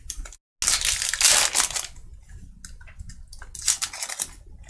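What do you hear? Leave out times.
A foil trading-card pack wrapper torn open and crinkled by hand, in three bursts of crinkling.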